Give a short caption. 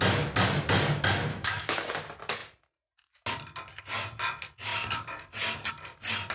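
Hand tools working a steel buckle frame held in a vise.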